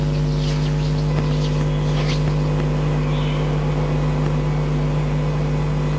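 Steady low electrical hum, like mains hum, with a few faint high squeaks in the first few seconds.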